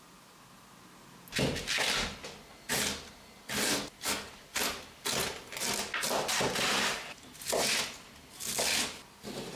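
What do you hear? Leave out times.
Chef's knife slicing cucumber and chopping green onions on a wooden cutting board.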